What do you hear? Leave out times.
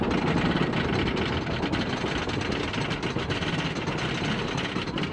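Wooden roller coaster lift hill: the chain and anti-rollback ratchet give a fast, steady mechanical clatter as the train is hauled up the climb.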